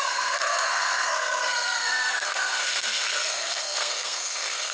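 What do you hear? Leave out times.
Countryside ambience: a steady high-pitched chorus of crickets and other insects.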